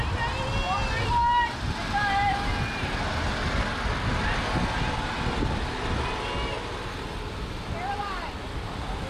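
Wind rumbling on the microphone, with scattered distant calls and shouts from players and spectators across the softball field.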